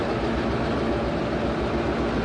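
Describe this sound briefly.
Chicago Central diesel locomotives passing close by, their engines running loud and steady as they pull a coal train out under load.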